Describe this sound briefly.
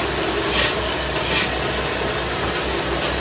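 Wood lathe spinning a lacquered wooden cot leg, a steady low motor hum underneath. A hand-held stick of coloured lac pressed against the turning wood rubs against it in irregular scratchy bursts.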